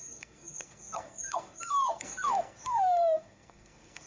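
Yorkshire Terrier puppy whining: about five short high whines, each falling in pitch, the last one longer and drawn out.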